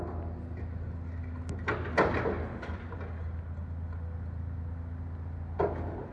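Demolition excavator running steadily while its jaw attachment tears at a block wall, with about four sudden crashes of breaking masonry and debris. Two of them come close together about one and a half seconds in, the second the loudest, and the last comes near the end.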